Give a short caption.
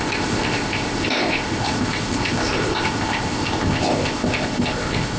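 Brass mantel clock ticking faintly and evenly.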